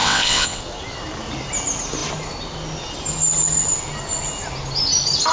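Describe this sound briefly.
Outdoor rural ambience with birds calling.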